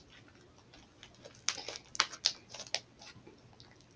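Hands kneading and squeezing lime green slime, making faint sticky clicks and pops, with a quick cluster of louder ones about one and a half to two and a half seconds in.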